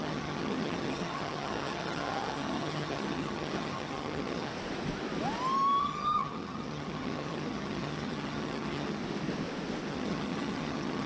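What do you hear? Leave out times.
Steady rush of whitewater rapids around an inflatable raft.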